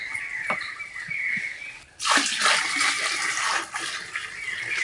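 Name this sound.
pouring water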